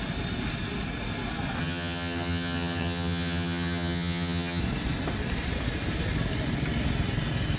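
Busy street noise of motorcycle engines running, with a low rumble that grows toward the end, over the steady hiss of fritters frying in a wok of hot oil and a few light clicks of metal tongs.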